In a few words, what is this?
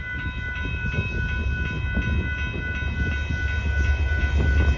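crossing bell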